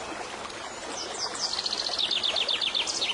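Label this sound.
stream and bird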